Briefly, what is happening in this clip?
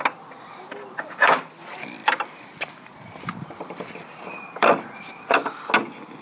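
A gate being opened and passed through: scattered knocks, clicks and rattles.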